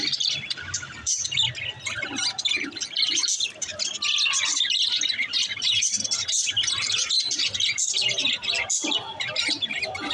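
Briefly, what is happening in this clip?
A flock of budgerigars chattering: a constant mass of overlapping chirps and warbling.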